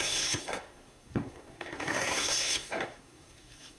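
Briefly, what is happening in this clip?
Harbor Freight No 33 cast-iron bench plane.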